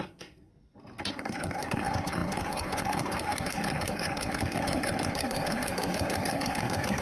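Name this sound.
sewing machine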